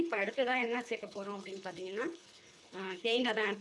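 A voice in two long stretches, over the low sizzle of ivy gourd frying in masala in a steel pot.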